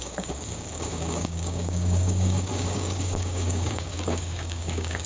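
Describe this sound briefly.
Water sizzling and hissing into steam on a red-hot boron-steel padlock hasp, with a few sharp crackles.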